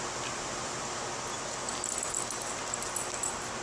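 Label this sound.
dog leash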